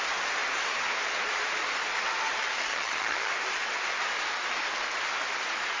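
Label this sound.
audience applause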